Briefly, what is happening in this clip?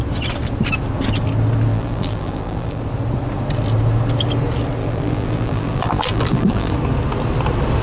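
Metal hand tools clinking as a ratchet, extension and spark plug socket are worked into the plug wells to loosen the spark plugs.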